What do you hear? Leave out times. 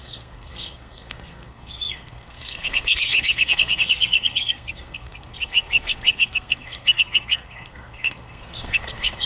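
House finches at a seed feeder: several short bursts of rapid chirping chatter and wing flutter.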